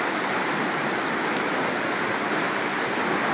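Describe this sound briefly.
Steady, unbroken rush of flowing water, like water pouring through a lock's valves or over a weir, holding the same level throughout.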